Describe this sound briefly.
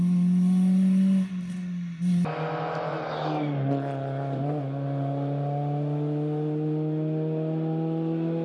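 Rally-prepared Renault Clio engine revving hard and dropping back again and again through gear changes and lifts as the car approaches and passes at speed.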